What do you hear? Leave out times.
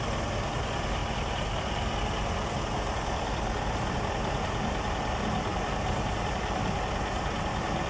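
Heavy diesel engine running steadily.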